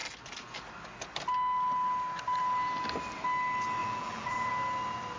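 A few light clicks, then a dashboard warning chime in a 2004 Land Rover Freelander: a steady high beep that starts about a second in and repeats about once a second.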